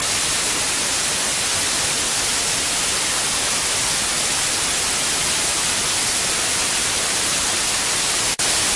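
Loud, steady static hiss with no tone in it, brightest in the treble. It drops out for an instant about eight seconds in and cuts off abruptly at the end.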